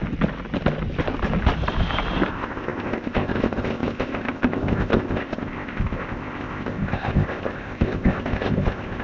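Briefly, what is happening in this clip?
Mountain bike riding down a rocky singletrack: a dense crackle of tyres rolling over loose stones and the bike rattling on the bumps.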